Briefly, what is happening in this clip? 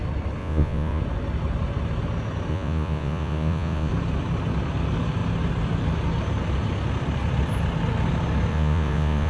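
Fire engine siren on a wail.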